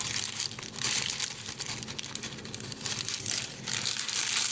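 Baking paper crinkling and crackling as a baked fish parcel is pulled open by hand, in several bursts of rustling.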